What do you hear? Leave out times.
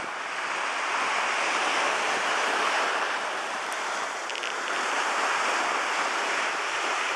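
Sea surf.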